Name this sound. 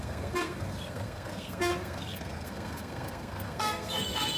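vehicle horn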